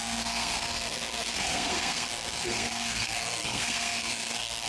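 Sheep-shearing handpiece running steadily, a constant buzzing whir as the clippers cut through a sheep's fleece.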